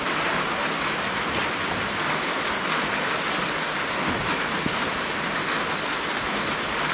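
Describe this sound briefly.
Steady rain falling, an even hiss with a few sharp drop taps now and then.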